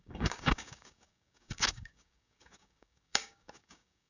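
Footsteps and handling noises: a few short scuffs and knocks in the first two seconds, then one sharp click a little over three seconds in.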